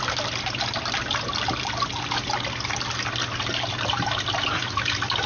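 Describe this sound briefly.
Water trickling steadily in a terrapin tub, with fine splashy crackles over a faint, steady low hum.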